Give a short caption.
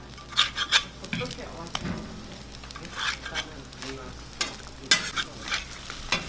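Handmade burger patties sizzling on a flat-top griddle as a steel burger press and spatula smash them flat, with frequent clinks and scrapes of metal against the griddle.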